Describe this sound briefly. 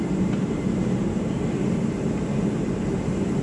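Remington forced-air heater running, its fan and burner making a steady rushing noise. A few light clicks of hand tools sound over it.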